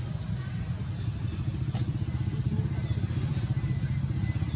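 A motor running steadily with a low rumble, with a thin steady high hiss above it and a single sharp click about two seconds in.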